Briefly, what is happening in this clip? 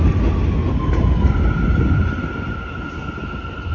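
R179 subway train pulling into an elevated station: a loud rumble of wheels on the rails, with whining, squealing tones that fall in pitch as it brakes.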